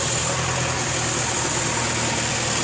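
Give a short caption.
Diesel engines of a farm tractor and a backhoe loader running steadily as they move through floodwater, under a constant hiss.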